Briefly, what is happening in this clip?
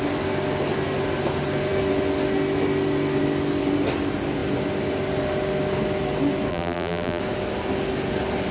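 Bangkok Airport Rail Link electric train at the platform, about to leave for the airport, its motors and onboard equipment giving a steady hum with a few held tones.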